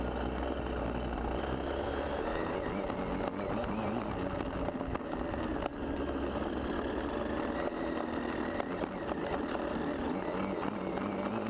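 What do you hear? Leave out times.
KTM motocross bike engine running under load at close range, its pitch stepping up and down with throttle and gear changes as it is ridden.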